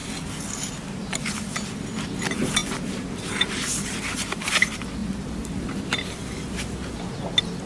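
Rusted old pincers being handled and worked in gloved hands: scattered small metallic clicks, scrapes and light clinks, with a few brief pings, over a steady low hum.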